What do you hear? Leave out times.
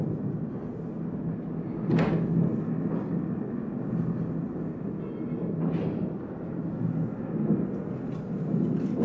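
Bridgnorth Cliff Railway funicular car running down its incline, heard from inside the car.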